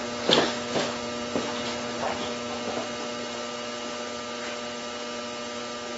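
Steady low electrical hum with a few faint clicks and knocks in the first three seconds; no shot is fired.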